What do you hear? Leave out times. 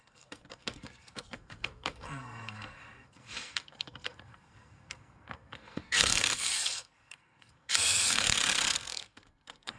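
Cordless power tool driving lug nuts onto a car wheel.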